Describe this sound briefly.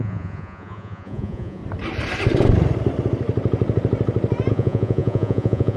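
Suzuki motorcycle engine with a reground racing intake camshaft, accelerating hard.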